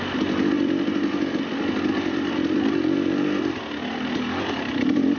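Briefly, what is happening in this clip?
2021 KTM 300 XC-W TPI single-cylinder two-stroke engine running through an FMF spark-arrestor muffler, the throttle opening and closing again and again so the pitch keeps rising and falling.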